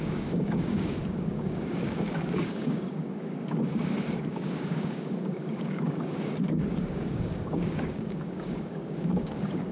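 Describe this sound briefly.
Sea water slapping and splashing against a fishing kayak's hull in irregular splashes, with wind rumbling on the microphone.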